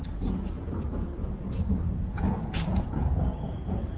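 Steady low rumble of outdoor street ambience, with a few short clicks.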